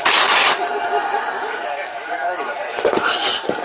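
Fleece costume fabric rustling briefly as it is handled, then a few light clicks near the end.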